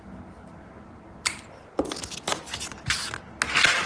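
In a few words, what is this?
stamping scraper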